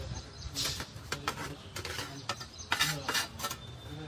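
Hand trowel scraping and knocking as wet concrete is worked into a steel column formwork around a rebar cage: a run of irregular sharp scrapes and clinks, busiest about three seconds in, with voices talking in the background.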